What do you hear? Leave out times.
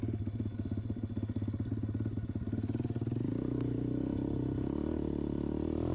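MRF 140 RC-Z pit bike's single-cylinder four-stroke engine running while riding, its pitch rising and falling again and again as the throttle is opened and closed.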